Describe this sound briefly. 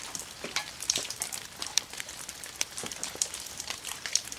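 Raindrops falling into a small garden pond and onto ivy leaves.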